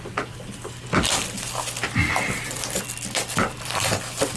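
Trading cards and their wrappers being handled on a desk: faint crinkling and rustling with a few sharp clicks, the loudest about a second in.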